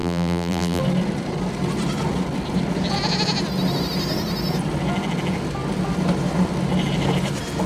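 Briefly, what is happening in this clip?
Sheep bleating over the steady hum of factory machinery and a running conveyor.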